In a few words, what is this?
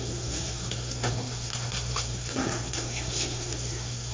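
lobster shell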